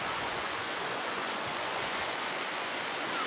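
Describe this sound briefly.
Steady rushing hiss of wind and surf on a sandy beach.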